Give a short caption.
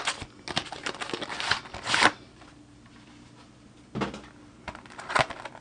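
Cardboard packaging of a screen protector being torn open, with quick bursts of crackling and rustling.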